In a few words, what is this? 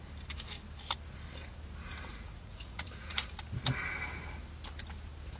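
screwdriver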